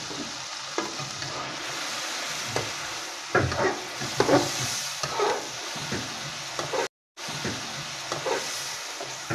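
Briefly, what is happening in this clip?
Raw chicken pieces sizzling as they sear in hot ghee in a steel karahi, a steady frying hiss with a ladle scraping and knocking against the pan as they are turned.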